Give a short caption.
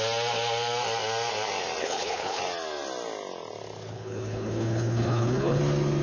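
A small engine revving hard under load, its pitch wavering.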